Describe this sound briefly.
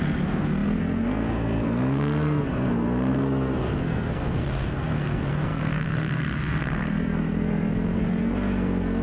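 Dirt bike engine heard from the rider's helmet, running hard and revving up and down with gear changes, with a rush of wind noise.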